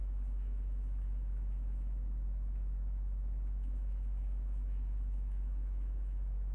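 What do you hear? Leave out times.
Rotating electric fan running steadily with a deep rumble and low motor hum, over the even hiss of rain falling on concrete.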